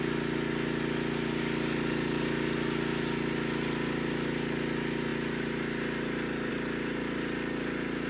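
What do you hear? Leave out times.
Norwood LM30 portable bandsaw mill running steadily, its gasoline engine under load as the band blade saws through eastern red cedar.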